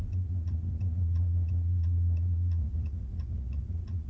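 Steady low drone inside the cab of a 2020 Ram 1500 pickup on the move, with the indicator ticking evenly about three times a second.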